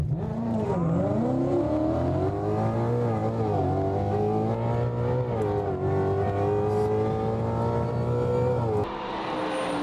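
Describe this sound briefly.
Sports car engine heard from inside the cabin, launching and accelerating hard down a drag strip.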